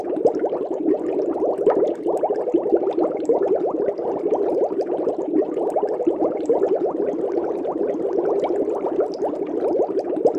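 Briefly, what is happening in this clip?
Aquarium air bubbles: water bubbling in a dense, steady stream, with a constant patter of small pops.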